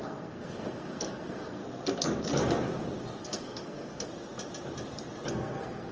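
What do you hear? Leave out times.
Click-type torque wrench with a 22 mm socket being worked on a small engine's flywheel nut: scattered clicks and clunks of the ratchet and metal-on-metal handling.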